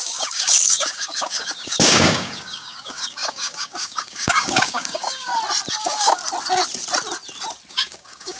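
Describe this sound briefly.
Domestic chickens clucking and calling as a flock crowds round, with many quick taps and clicks as the birds peck at shelled corn in an aluminium pot.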